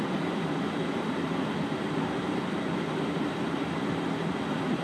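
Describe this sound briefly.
Steady low engine drone heard from inside a vehicle cab, unchanging throughout.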